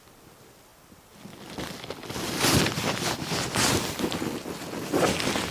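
Clear plastic bag crinkling and rustling as it is handled, starting about one and a half seconds in, with several louder crinkles.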